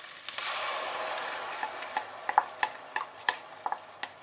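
Crushed tomato hitting hot olive oil and frying onion in a steel pot: a loud sizzle starts about half a second in and dies down. Then come a series of sharp knocks and clacks from a wooden spoon as the tomato is scraped out of the bowl and stirred in.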